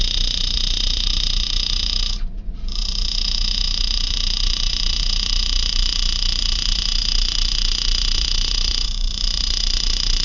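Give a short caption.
Power-assisted engraving graver buzzing steadily at a high pitch as it cuts spirals into a coin.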